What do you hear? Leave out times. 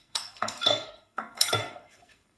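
A metal spoon clinking and scraping against a ceramic bowl as ice cubes are spooned from it into a blender jar.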